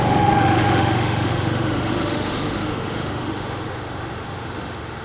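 Motor scooter engine running as the scooter rides away down a dirt track, starting loud and fading steadily.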